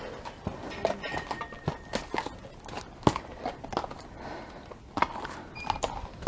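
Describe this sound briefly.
A ridden horse's hooves and tack making an uneven run of clicks and knocks.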